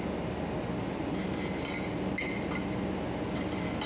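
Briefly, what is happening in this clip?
Kitchen knife blade striking a ceramic plate again and again as green bell pepper is diced on it.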